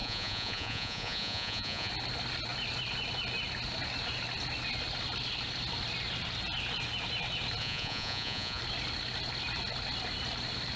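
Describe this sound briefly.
Steady trickling water.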